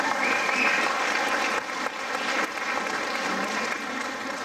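Audience applauding, easing slightly toward the end.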